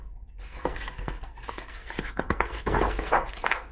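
Paper rustling and crinkling as a page of a large picture book is turned and handled, a dense crackle with many small clicks starting about half a second in and dying away near the end.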